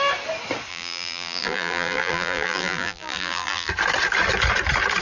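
Whisk beating a frothy liquid in a plastic bowl, mixing the yeast starter for a dough: a fast, scratchy rattle of wires against the bowl that starts about two seconds in and keeps on.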